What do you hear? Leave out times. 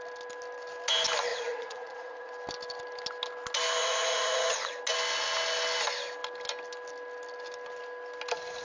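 Milling machine spindle running with a steady whine while a twist drill pecks into a metal plate.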